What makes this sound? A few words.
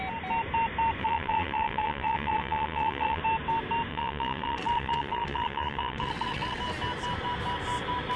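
variometer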